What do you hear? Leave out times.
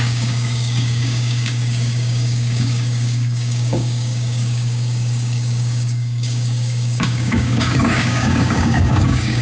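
InSinkErator garbage disposal running with tap water flowing into it, its motor humming steadily while food is pushed down the drain.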